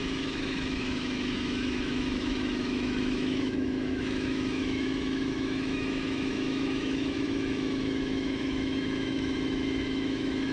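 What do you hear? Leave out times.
RC scale crawler's electric motor and gearbox whining steadily as the truck crawls slowly over rough ground.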